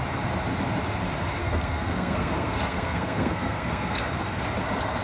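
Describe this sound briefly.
Running sound of a KiHa 85 series diesel railcar in motion, heard on board: a steady rumble of wheels on rail with scattered clicks.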